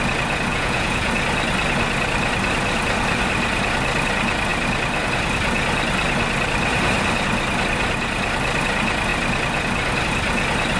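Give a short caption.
Heavy dump truck engine running steadily, with a constant high whine over it and a few slight swells.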